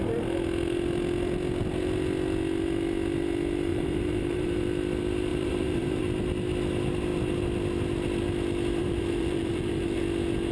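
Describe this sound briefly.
Motorcycle engine running at a steady cruising speed, heard from the rider's seat over a constant rushing of wind and road noise.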